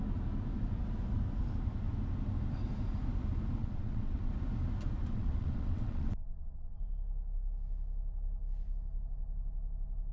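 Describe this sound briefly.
A steady low vehicle rumble.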